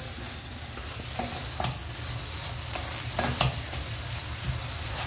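Chicken with onions, bell peppers and celery sizzling in a frying pan while being stirred with a wooden spatula, with a few short knocks of the spatula against the pan.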